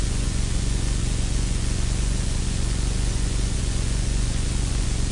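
Steady, faint hum of a Cessna 172's engine and propeller at low taxi power, picked up through the headset intercom, with constant hiss over it.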